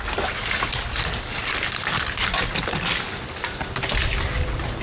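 Scattered soft taps and knocks as a yellowtail snapper is turned over on a plastic cooler lid and a fillet knife cuts along its back, over a low outdoor rumble that grows about four seconds in.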